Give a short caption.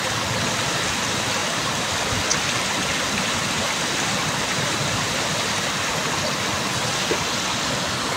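Shallow water running over low stone steps: a steady, faint rushing.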